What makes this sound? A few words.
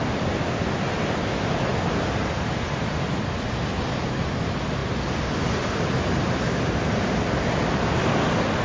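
boat engine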